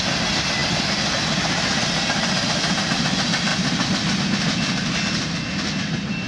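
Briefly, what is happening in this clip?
Freight train of covered hopper cars rolling past close by, a loud steady rumble of steel wheels on rail with clickety-clack.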